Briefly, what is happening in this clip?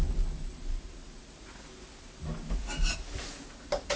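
Antique Luth & Rosén elevator running with a steady low rumble.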